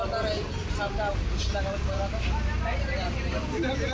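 Indistinct voices of people talking, over a low, steady rumble.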